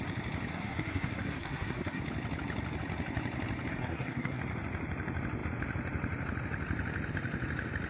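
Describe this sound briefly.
Two-wheel walking tractor's single-cylinder diesel engine running steadily under load as it levels a flooded rice paddy.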